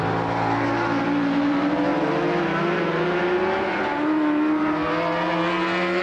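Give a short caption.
Several racing motorcycle engines running hard and overlapping, their pitch climbing and dropping again and again.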